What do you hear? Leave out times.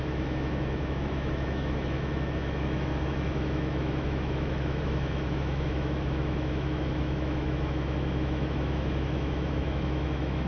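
Heavy engine running steadily at a constant speed, a loud, even low drone.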